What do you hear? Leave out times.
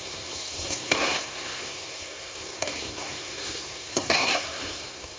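Metal spatula stirring raw rice and urad dal in hot ghee in a pressure cooker.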